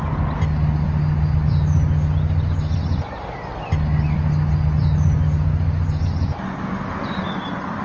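Two-cylinder De Dion-Bouton engine of a 1907 Delage Type F idling with a steady low beat, broken off for under a second about three seconds in and fainter near the end. Birds chirp over it.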